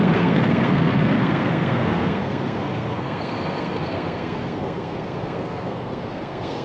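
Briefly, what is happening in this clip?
Steady industrial roar.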